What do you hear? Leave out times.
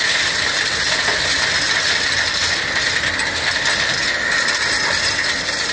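Kärcher industrial vacuum cleaner running steadily as its hose sucks up gravel and rubble, with stones rattling up through the hose.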